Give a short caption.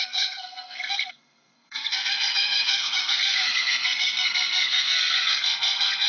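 Kookaburras giving their rapid, cackling laughing call, a dense stream of repeated notes.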